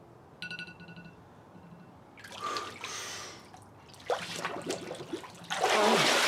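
Water sloshing and splashing in an ice bath tub as a person moves in the cold water, coming in swells and loudest near the end. A short, faint tone sounds about half a second in.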